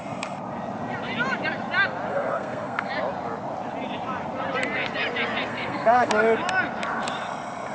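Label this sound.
shouting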